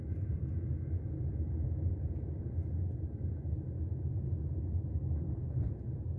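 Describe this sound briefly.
Tata Nexon driving along a town road, heard from inside the cabin: a steady low rumble of engine and tyre noise.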